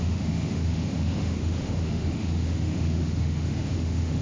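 Charter fishing boat running at speed: a steady low engine drone over the rush of water and wind.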